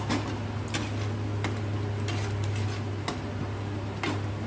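Steel ladle stirring a thick masala gravy in a kadai, clinking and scraping against the pan about once a second, over a steady low hum.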